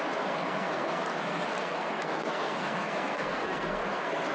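Steady rush of river current washing past an inflatable pontoon boat, with a couple of faint ticks about halfway through.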